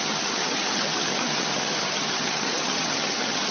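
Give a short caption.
Floodwater rushing steadily down a swollen creek, a constant unbroken wash of whitewater.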